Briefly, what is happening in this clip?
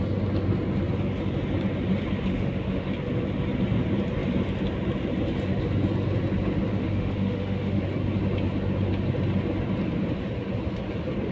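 Car travelling on a wet road, heard from inside the cabin: a steady hum of engine and tyre noise with a low drone.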